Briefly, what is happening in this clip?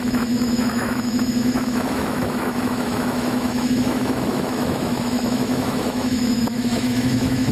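Steady motor hum of a radio-controlled camera aircraft, heard from on board, with wind buffeting the microphone.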